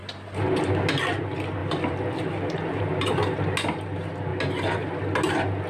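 A utensil stirring thick chicken kadai curry in a metal pot, with wet churning and several sharp clinks and scrapes against the pot's side, starting about half a second in. The yogurt has just gone in and is being stirred into the sauce.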